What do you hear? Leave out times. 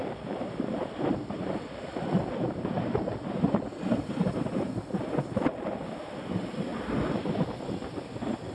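Wind buffeting the microphone, a loud, uneven rumbling rush.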